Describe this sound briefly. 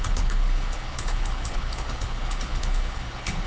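Typing on a computer keyboard: irregular, quick key clicks, with a faint low hum underneath.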